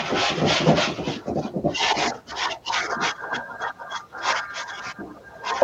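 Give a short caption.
Paint being scrubbed onto a canvas in quick, irregular rubbing strokes.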